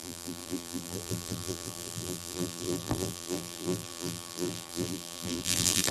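Kitchen faucet running onto a striped bass in a stainless steel sink, with hands rubbing along the wet fish in repeated swishes, about two to three a second. The water gets louder and brighter near the end.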